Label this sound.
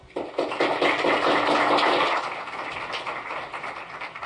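applause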